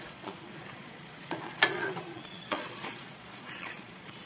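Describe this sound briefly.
Metal spatula stirring beetroot chunks in a metal kadai, with irregular scrapes and clinks against the pan over a low, steady sizzle.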